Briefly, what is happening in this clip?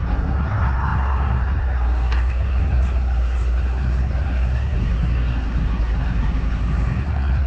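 2021 Harley-Davidson Road Glide Special's Milwaukee-Eight 114 V-twin running at low speed.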